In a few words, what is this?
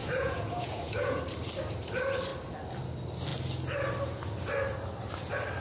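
dog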